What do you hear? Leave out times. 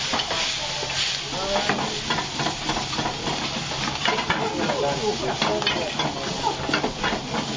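Food sizzling in a hot frying pan, with frequent sharp clinks and scrapes of metal utensils against the pan.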